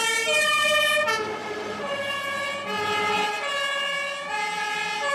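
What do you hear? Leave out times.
MAN fire engine approaching with its engine running.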